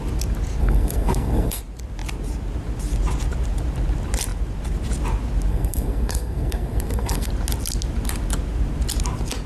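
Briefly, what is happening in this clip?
Hands handling and working open a cardboard eyeshadow palette that has been closed shut: scattered, irregular sharp clicks and taps of card and packaging.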